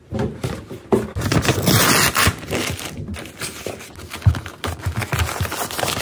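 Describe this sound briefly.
Plastic packaging crinkling and tearing in irregular bursts as food is handled.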